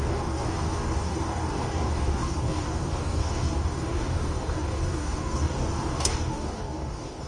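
Gas furnace blower fan running with a steady low rumble; a sharp click comes near the end, and then the rumble fades away.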